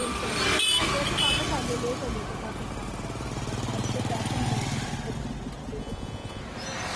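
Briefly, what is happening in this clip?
Road traffic: a car and a motorbike engine passing.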